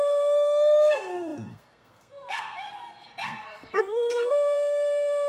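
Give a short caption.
A dog howling in a run of long, wavering howls that slide up and down in pitch, the last few louder and more ragged.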